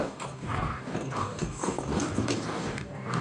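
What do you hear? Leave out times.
A German shepherd and a long-haired black dog play-wrestling at close range: scuffling and short dog vocal sounds, with scattered clicks and knocks.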